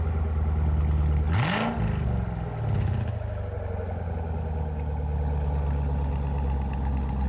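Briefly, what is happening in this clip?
Chevrolet C7 Corvette Stingray's 6.2-litre LT1 V8 with the Z51 performance exhaust starting from cold: a short crank.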